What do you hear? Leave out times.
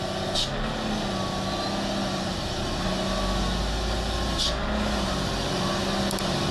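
Engine of a sand-laden light truck running steadily as it inches toward the camera, growing louder as it comes near.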